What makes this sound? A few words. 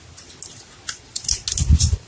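plastic parts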